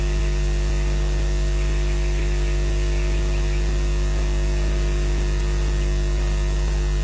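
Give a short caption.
Steady electrical mains hum heard through a live nest camera's audio feed: a low buzz made of many evenly spaced tones, over a constant layer of hiss.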